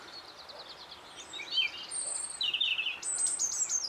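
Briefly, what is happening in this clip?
European robin singing.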